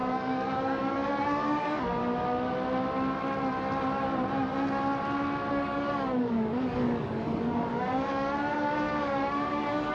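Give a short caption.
High-revving sports-car engine under hard acceleration.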